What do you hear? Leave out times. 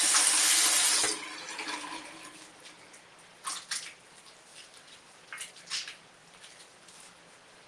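Bathroom sink faucet running, with water splashing onto a wet kitten's fur and hands. It gets louder in two stretches.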